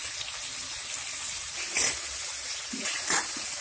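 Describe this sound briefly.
Chopped tomatoes, onions, green chillies and curry leaves sizzling in hot oil in an aluminium pressure cooker pan as they are stirred.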